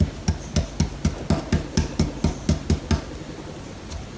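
Hands tapping and patting a small fondant star as it is coated in gold sugar: a quick, even run of light taps, about four a second for some three seconds, then a few fainter taps near the end.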